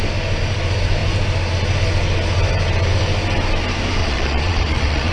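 John Deere 6190R tractor's diesel engine running steadily under load while pulling a plough through the soil, heard from inside the cab as a constant low drone.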